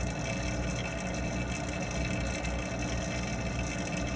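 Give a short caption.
Steady hum of a pond water pump and filter with running water, heard underwater, with several fixed tones over an even wash of noise.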